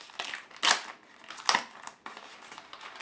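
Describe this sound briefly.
Thin plastic wrapping crinkling and rustling as hands handle it and peel it off a phone flip cover.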